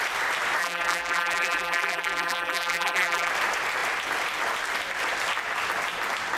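Theatre audience applauding steadily; the applause cuts off suddenly near the end.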